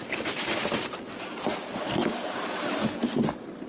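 Cardboard box being handled and moved on a fluffy terry towel: scratchy rustling and scraping, with several soft knocks as the box is set down.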